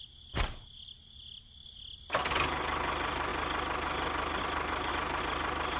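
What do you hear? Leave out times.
Small electric motor of a homemade miniature model tractor running in spells, a steady whirring with a faint high whine, falling quiet in between. A few single sharp clicks come in the quiet stretches.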